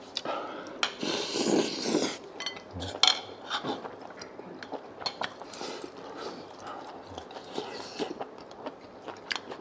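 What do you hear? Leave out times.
Eating at a table: chopsticks and spoons clicking and scraping against bowls.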